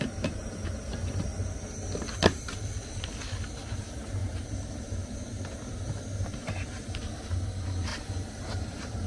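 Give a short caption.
Roasted goat meat being handled and torn apart by hand on a wooden cutting board, with scattered sharp knocks and clicks over a steady low rumble.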